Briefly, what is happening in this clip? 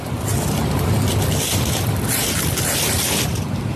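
Uneven rustling and gusty noise.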